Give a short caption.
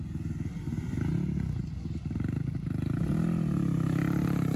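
ATV engine running under way, its pitch rising and falling with the throttle.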